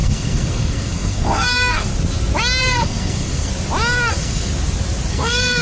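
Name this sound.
kitten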